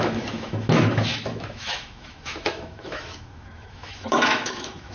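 Knocks, clunks and scraping as a walk-behind lawn mower is handled and tipped onto its side on a workbench, with light metal clatter; a sharp knock about a second in and a louder scraping clatter near the end.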